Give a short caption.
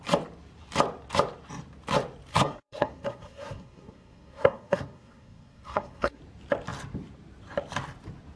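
Chef's knife chopping green onion and bell pepper on a wooden cutting board: runs of quick, sharp knocks of the blade hitting the board.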